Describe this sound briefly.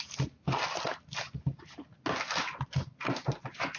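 Hockey card pack wrappers crinkling and tearing as packs are ripped open and handled, an irregular run of rustles with short gaps between them.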